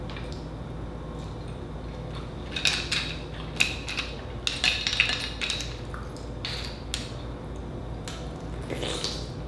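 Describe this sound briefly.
Clam shells clicking against each other and the glass bowl as clams are picked out by hand.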